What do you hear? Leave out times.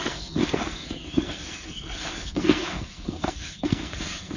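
Hands kneading and crumbling damp groundbait in a plastic bucket.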